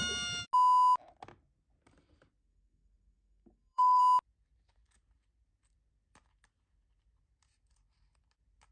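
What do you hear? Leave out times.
Five loud censor bleeps.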